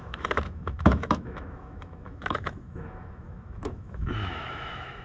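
Handling noise in a jon boat: several sharp clicks and knocks, the loudest about a second in, then a short whir lasting about a second near the end.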